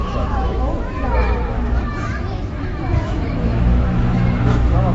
cologne, ehrenfeld, wißmannstr, playground
soundmap d: social ambiences/ listen to the people - in & outdoor nearfield recordings
19 June 2009, ~13:00